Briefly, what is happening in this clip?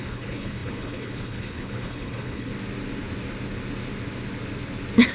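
Steady background hum and hiss of the room.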